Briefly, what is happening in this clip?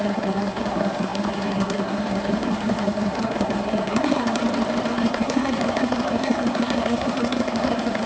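Bernina sewing machine stitching free-motion thread painting through hooped water-soluble fleece, the needle running fast and steadily.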